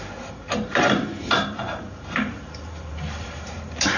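A few short clicks and scrapes, about five spread over four seconds, from a gloved hand working at a copper radiator pipe joint.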